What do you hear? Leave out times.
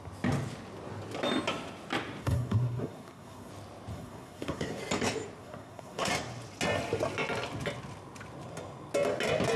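Pots, pans and cooking utensils clattering and clinking on a stovetop in irregular knocks.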